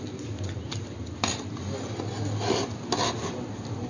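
A ladle scraping and knocking against the inside of a kazan as stewed potatoes and vegetables are scooped out, with sharper scrapes about one and a half and three seconds in. A steady low hum runs underneath.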